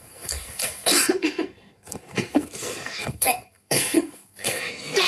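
A child coughing several times in short bursts, the loudest about a second in and near the end.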